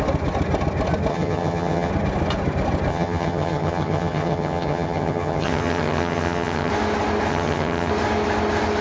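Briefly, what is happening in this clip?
Diesel-electric multiple unit pulling away, its coaches clattering over the rails.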